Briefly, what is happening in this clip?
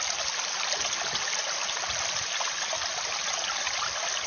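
Meltwater running and trickling down the face of a melting ice patch in many small rivulets.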